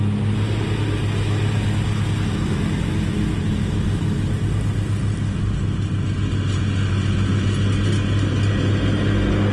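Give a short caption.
Zero-turn riding lawn mower running steadily while mowing. It dips slightly in level as it moves off across the lawn.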